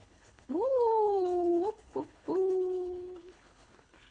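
A child's voice giving a long, drawn-out 'ooh' twice: the first swoops up and slowly falls, the second holds one pitch. Under it, crayon rubbing on paper makes faint, quick strokes.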